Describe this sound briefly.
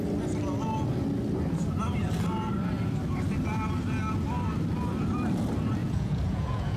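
Motorcycle engines rumbling steadily as bagger motorcycles ride slowly past, with crowd voices over the top.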